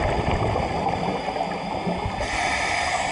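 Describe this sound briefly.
Scuba diver breathing through a regulator underwater.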